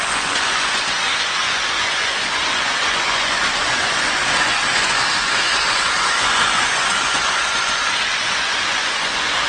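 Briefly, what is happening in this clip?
Lionel O gauge Thomas the Tank Engine model locomotive pulling two coaches around plastic-roadbed FasTrack on a plywood table: a steady running rumble of motor and wheels on the rails.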